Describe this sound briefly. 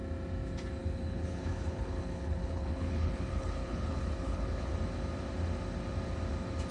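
Train running, heard from inside the driver's cab: a steady low rumble from the running gear.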